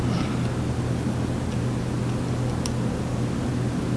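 A few faint light clicks of a small plastic glitter jar and nail-art pen being handled, one right at the start and one about three seconds in, over a low steady hum.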